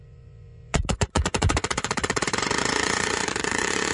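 Pneumatic palm nailer driving a 10d nail through a Simpson L90 steel angle into the wood: about a second in, a few separate blows, then very rapid, continuous hammering. A low steady hum comes before it.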